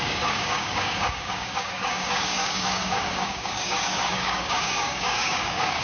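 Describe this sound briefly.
Electric arc welding on steel tubing.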